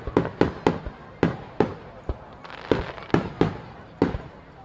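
Aerial firework shells of a star mine barrage bursting in quick, irregular succession: about a dozen sharp bangs, some coming close together in pairs, each with a short echoing tail.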